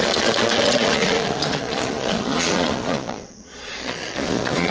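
A CNC plasma table's carriage is pushed by hand along its linear rails and gear rack, with the plastic drag-chain cable carriers rolling and clattering as they go, full of small clicks. The run stops briefly just past three seconds in, then picks up again near the end.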